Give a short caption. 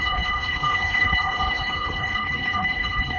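Dutch automatic level-crossing bells ringing, a rapid, steady, unbroken ringing that warns of an approaching train, with a low rumble underneath.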